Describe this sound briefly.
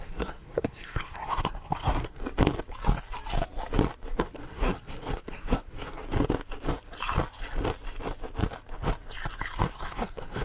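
Hard frozen ice pieces being bitten and chewed close to a lapel microphone: a dense, continuous run of sharp cracks and crunches.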